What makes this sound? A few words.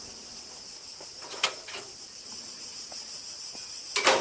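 cicada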